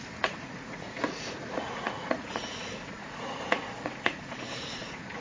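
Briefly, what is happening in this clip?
Eating sounds: a wooden spoon clicking and scraping against a small bowl of hot brown-rice nurungji (scorched rice) soup, with scattered sharp clicks and a couple of short breathy slurps or sniffs in between.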